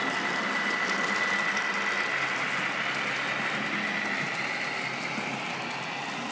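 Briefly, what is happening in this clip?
N scale model passenger train running past: the locomotive's small electric motor whines steadily over the hiss and faint clicking of the wheels on the track.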